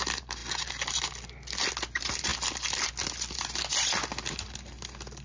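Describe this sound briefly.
Trading-card pack wrapper being torn open and crinkled by hand.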